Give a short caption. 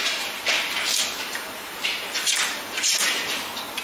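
Cat crunching dry kibble from a metal bowl.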